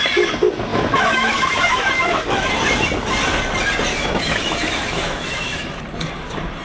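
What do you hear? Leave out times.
Steam-hauled train passing on the rails.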